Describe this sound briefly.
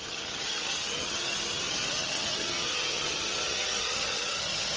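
An angle grinder with a flap disc running against a homemade Tesla turbine as it is spun by a compressed-air blowgun, to grind its discs back into balance.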